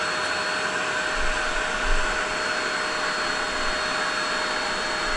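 Vax SpotWash Duo spot cleaner running: the steady rush of its suction motor with a faint whine, and a few low bumps about one and a half seconds in.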